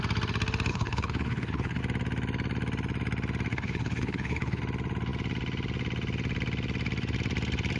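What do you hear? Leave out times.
Two-wheel walking tractor's single-cylinder diesel engine running steadily under load while it pulls a disc plough through dry soil.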